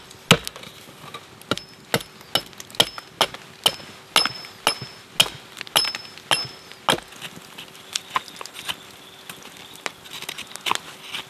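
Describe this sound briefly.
Small axe hewing a wooden spoon blank on a stump chopping block.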